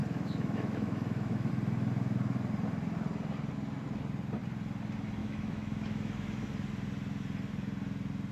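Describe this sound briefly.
Petrol engine of a 7¼-inch gauge petrol-hydraulic miniature locomotive running steadily, heard from the train behind it.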